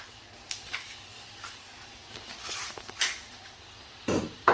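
Light clicks and scrapes of a pole-mounted bulb changer working a light bulb out of a ceiling lamp socket, with a couple of louder knocks about four and a half seconds in.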